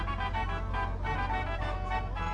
A chance encounter with an old fashioned fair on Palmer Park. Art Deco arcade machines, a creaky old Waltzer, and an old fairground organ belting out tunes on the carousel. Stood and listened in the sunshine until Mark got bored of waiting! I love the sound, it reminds me of being very young and going to the Beamish steam fair with my parents and grandparents.
19 April 2014, 16:26